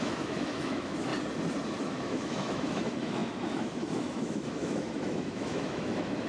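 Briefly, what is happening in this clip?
Freight cars of a mixed manifest train rolling past close by: a steady, loud rumble of steel wheels on the rails, with clacking as the wheels cross the rail joints.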